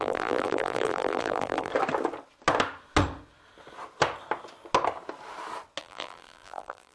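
A plastic food container of herring pieces and spices shaken hard for nearly three seconds, a rapid rattling clatter, to spread the pepper through the fish. Then a few separate plastic knocks and clicks as it is set down and its lid is pulled off, the loudest knock a little over half way in.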